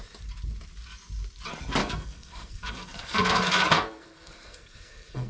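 Wire grill rack clinking and scraping against a metal fire drum as fish fillets are laid on it, with a sharp clink about two seconds in and a louder scrape a little past three seconds.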